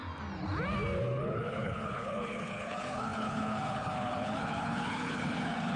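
Brushless motors and propellers of an FPV freestyle quadcopter whining, heard from on board. The pitch dips, sweeps up sharply about a second in as the motors spin up, then holds fairly steady with slight wavering.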